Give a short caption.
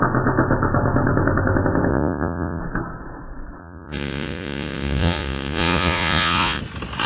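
Two-stroke gas engine of a large-scale Primal RC Raminator monster truck running and revving in repeated bursts, the engine note rising and falling.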